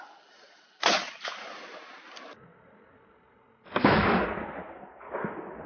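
Two gunshots about three seconds apart, each followed by a long, fading echo.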